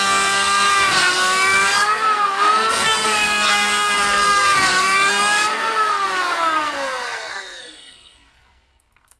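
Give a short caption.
Maktec electric hand planer starting up and shaving a wooden beam in a fine finishing pass, its motor whine dipping in pitch again and again as the blades bite.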